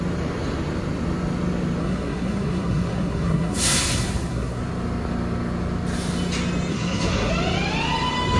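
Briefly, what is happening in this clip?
New York City subway train at the platform: a steady electrical hum with four short hisses of air-brake air released.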